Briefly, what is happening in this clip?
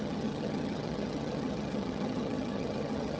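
A boat's onboard generator engine running steadily at constant speed, a fast, even low throb with no change in pitch.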